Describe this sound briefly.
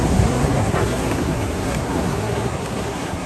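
Ocean surf washing up the beach, with wind buffeting the microphone as a low rumble.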